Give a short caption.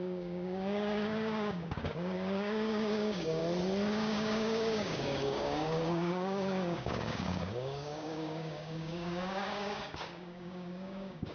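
Turbocharged Mitsubishi 4G63 four-cylinder of a VW Polo Open Class rally car, running hard.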